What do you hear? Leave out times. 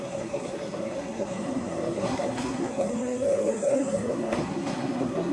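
JR 485 series electric train pulling into a station platform with a steady whine, getting louder as the cars roll past.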